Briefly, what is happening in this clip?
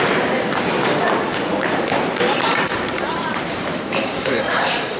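Background chatter of many voices, with children calling out, in a large reverberant sports hall, and scattered thuds, likely footsteps on the court.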